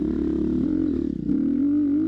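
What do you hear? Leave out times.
Dirt bike engine heard from on board.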